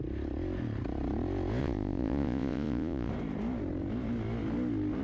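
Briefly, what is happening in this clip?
Motocross bike engine on the track, its pitch rising and falling steadily as the rider works the throttle through the course.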